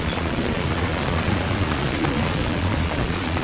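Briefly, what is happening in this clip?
Heavy typhoon rain falling steadily, a dense, even hiss of downpour on the street and surfaces.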